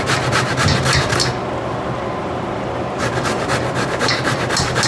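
Raw cassava root being grated by hand on a stainless-steel grater into a steel bowl: quick rasping strokes, stopping for about a second and a half partway through, then starting again.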